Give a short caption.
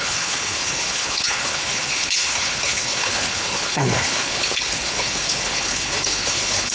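Spoons and forks clinking and scraping on ceramic plates now and then during a meal.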